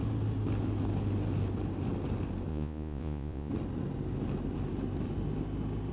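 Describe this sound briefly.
BMW R1200RT motorcycle's boxer-twin engine running at a steady cruising speed, with wind rush over the helmet-mounted microphone.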